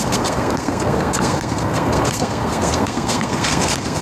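Basketball game play: scattered sharp knocks and squeaks from the ball and sneakers on the hard court over a steady noisy background, with players' voices now and then.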